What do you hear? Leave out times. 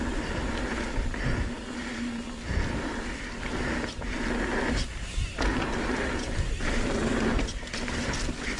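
Mountain bike descending a dirt trail at speed: a continuous rumble of tyres and wind on the camera microphone, with frequent short knocks and rattles as the bike goes over bumps.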